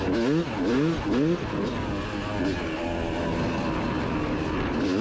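Yamaha YZ250 two-stroke motocross engine revving up and down while riding. It makes a few quick rising and falling sweeps early, runs steadier through the middle, then sweeps again near the end.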